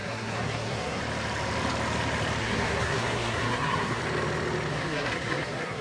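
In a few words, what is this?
tractor engine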